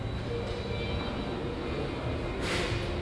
Düsseldorf, Ehrenhof, Museum Kunstpalast, media exhibition - düsseldorf, ehrenhof, media exhibition
media exhibition - paik award 2010 within the nam june paik exhibition - here sounds of a plastic bag motor installation
soundmap d - social ambiences, art spaces and topographic field recordings